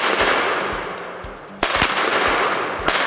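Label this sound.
shotgun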